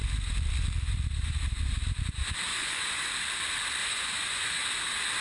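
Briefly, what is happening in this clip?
Wind rushing over the microphone of a bike-mounted camera during a road bike descent, a steady hiss of moving air.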